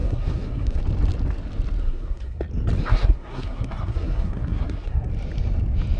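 Wind buffeting the microphone over the rattle and crunch of a mountain bike rolling down a rocky trail, with a louder rough patch about two and a half seconds in.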